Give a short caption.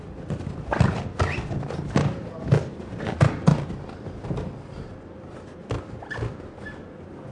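Boxing gloves landing and boxers' shoes striking the ring canvas.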